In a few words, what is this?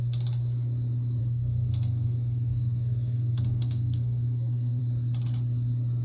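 computer mouse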